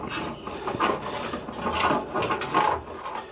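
Front-panel connector cables rattling and scraping against the PC case as they are unplugged and pulled through it by hand: a dense run of irregular clicks and rustles.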